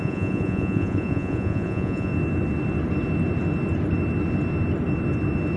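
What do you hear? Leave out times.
Water chiller of a jewelry laser welding machine running with a steady fan hum, with a continuous high-pitched alarm tone over it while it shows error code E06.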